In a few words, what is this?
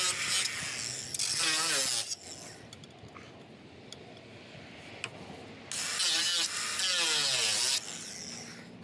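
angle grinder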